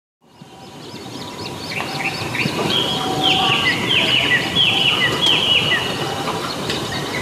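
Several birds calling and chirping over a faint outdoor hiss, with a run of four or five short down-slurred calls in the middle. The sound fades in from silence at the start.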